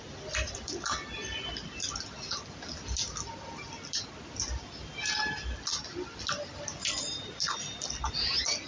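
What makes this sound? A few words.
eating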